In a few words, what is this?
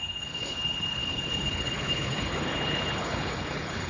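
bell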